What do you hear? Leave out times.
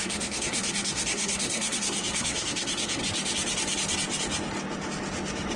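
Sandpaper, 180 grit, rubbed quickly back and forth by hand over putty-filled seams on a plastic model hull, roughing off the excess putty.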